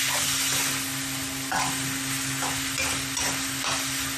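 Pork and fresh shrimp paste sautéing in a steel wok with a steady sizzle, stirred with a metal spatula that scrapes and clinks sharply against the pan several times.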